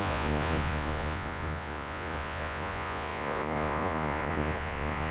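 Wind buffeting the microphone over the steady rumble of a Boeing 787's twin jet engines on final approach to land. A faint engine whine comes in near the end as the aircraft draws closer.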